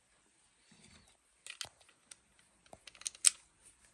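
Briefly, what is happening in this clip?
Hands handling a plastic handlebar throttle and start-switch housing with its wiring.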